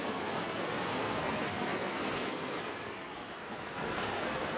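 Fast-flowing river water rushing over rocks: a steady water noise that gets a little louder about four seconds in.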